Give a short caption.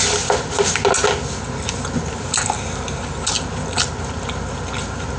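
A person chewing a mouthful of raw beef sashimi.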